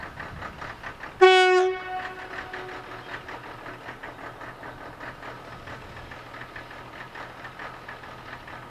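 Leyland experimental railbus RB004 sounding one short, single-tone horn blast about one and a half seconds in, which echoes away over the next second, while its engine runs steadily.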